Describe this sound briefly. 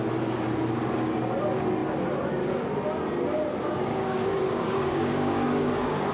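Several IMCA SportMod dirt-track race cars' V8 engines running at racing speed around the oval, the sound swelling and easing as the cars pass.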